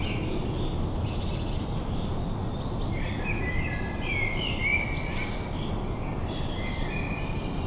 Ленинский район, Московская область, Россия - Noise pollution.
Sony ECM-MS2 --> Marantz PMD-661 mod --> RX3(Declip, Limiter, Gain).
Vidnoye, Moskovskaya oblast, Russia, 21 April 2014